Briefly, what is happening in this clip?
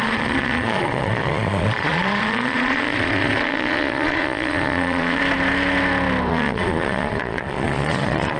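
Demolition derby car's V8 engine with open zoomie headers, close to the microphone, revving up and down over and over as the car drives and manoeuvres.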